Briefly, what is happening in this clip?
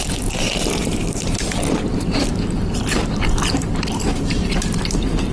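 Close-up eating of crispy breaded fried chicken: irregular crunchy bites and chewing.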